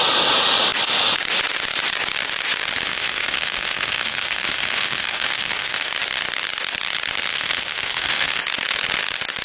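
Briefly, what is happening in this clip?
DXF047 Bear Fountain ground fountain firework burning.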